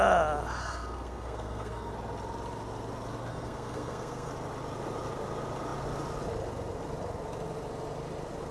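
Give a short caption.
Motorcycle engine running at low speed as the bike rolls slowly along.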